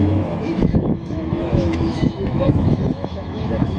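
People talking, untranscribed, over a low steady rumble.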